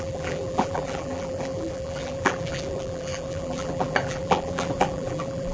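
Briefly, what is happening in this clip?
Metal spoon stirring thick cake batter in a glass bowl, with light, irregular clinks of the spoon against the glass. A steady faint hum runs underneath.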